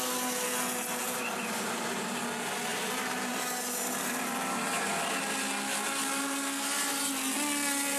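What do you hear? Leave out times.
Several four-cylinder dirt-track race cars running laps together, their engines revving up and down as they pass through the turns, several engine notes overlapping and shifting in pitch.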